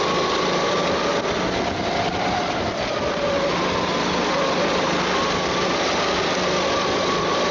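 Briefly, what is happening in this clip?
Sodi rental kart engine running hard, heard on board.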